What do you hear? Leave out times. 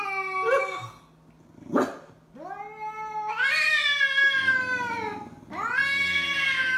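Calico house cat yowling at a stuffed toy dog: three long, drawn-out yowls that bend up and down in pitch.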